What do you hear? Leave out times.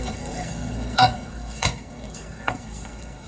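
Slotted metal spatula stirring cubes of butter melting in a frying pan, with a light sizzle. Several sharp clinks of metal on the pan.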